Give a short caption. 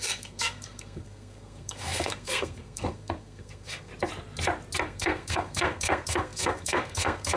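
Kitchen knife working a vegetable.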